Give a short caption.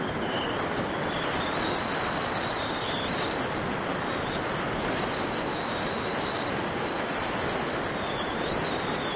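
Air rushing over the underwing camera of an RC electric glider in fast flight, with a high whine from its 1150kv brushless motor and 10x7 propeller that wavers up and down in pitch.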